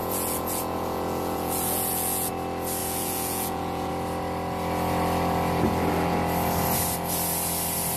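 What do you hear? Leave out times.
Compressed-air gravity-feed spray gun hissing as it sprays polish onto a wooden table, the hiss stopping briefly several times as the trigger is let off, over a steady hum.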